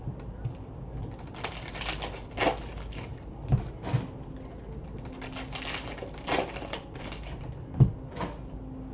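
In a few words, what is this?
trading cards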